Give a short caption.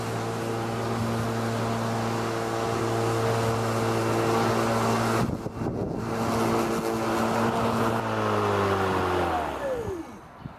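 Murray 18V cordless lawn mower's electric motor and blade running at a steady hum while cutting grass.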